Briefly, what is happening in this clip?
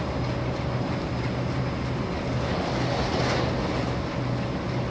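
Airport people-mover train running, heard from inside the empty car.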